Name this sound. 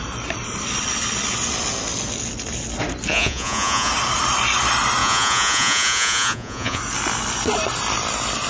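snake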